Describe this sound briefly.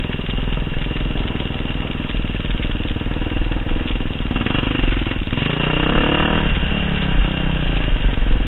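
Dirt bike engine heard from the rider's own machine, revving up and down with the throttle as it rides a rough trail. The pitch rises and falls repeatedly.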